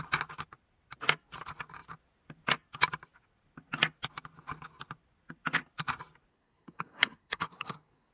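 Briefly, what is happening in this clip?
Wooden balls knocking against a wooden spoon, bowl and cups as they are scooped and dropped, in repeated sharp clacks.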